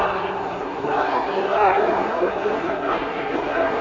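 Several voices talking over one another in a sports hall. No single speaker stands out clearly.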